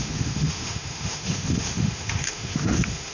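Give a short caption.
Wet mud squelching and sloshing in uneven bursts as a child shifts about, waist-deep in a flooded rice paddy.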